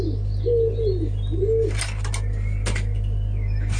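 A pigeon cooing, a run of low soft hoots in the first two seconds, with a few sharp clicks of small plastic parts being handled after that and faint small-bird chirps.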